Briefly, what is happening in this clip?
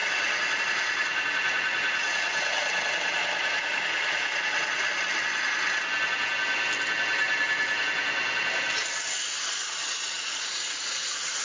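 Wood lathe spinning a wooden spindle.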